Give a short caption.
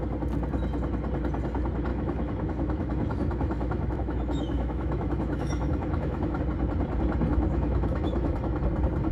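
Tracked excavator driving along a gravel road, its diesel engine running steadily with faint clicks and clanks from the steel tracks. It grows gradually louder as the machine comes closer.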